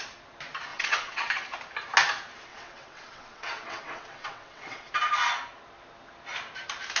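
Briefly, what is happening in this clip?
Handling sounds of an LCD monitor's sheet-metal chassis and circuit boards being taken apart.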